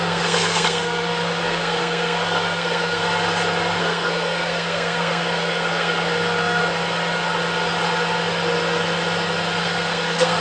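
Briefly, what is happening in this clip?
Electric woodworking machine running steadily with a constant hum while a long wooden plank is fed through it on edge. The cutter bites into the wood in several bursts of louder noise.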